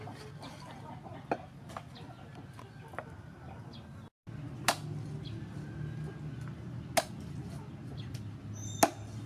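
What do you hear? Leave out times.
Cleaver chopping raw chicken on a wooden chopping block.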